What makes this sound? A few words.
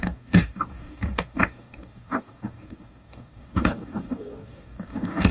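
LEGO bricks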